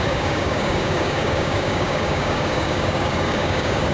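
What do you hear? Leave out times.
Rotary-arm pallet stretch wrapper running, its arm circling the pallet: a steady machine noise with a constant mid-pitched hum.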